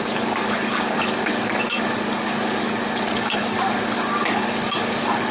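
Water running and splashing as a rust-cleaned steel vise part is rinsed off on a wet wooden board, with a few sharp clicks, the loudest about one and a half and four and a half seconds in. A steady low hum runs underneath.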